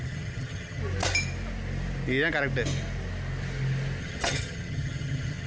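Air-powered gun with a top hopper fired twice, about three seconds apart, each shot a sharp crack; the first is followed by a brief clink.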